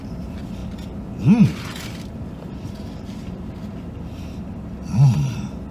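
A man making two short closed-mouth hums of enjoyment, "mmm", while chewing a mouthful of spicy chicken sandwich: one about one and a half seconds in, another near the end, each rising then falling in pitch.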